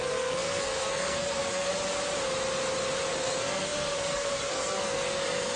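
FPV quadcopter's brushless motors and propellers, heard through its onboard camera: a steady high whine that wavers a little in pitch with the throttle, over a loud rushing hiss of prop wash and wind.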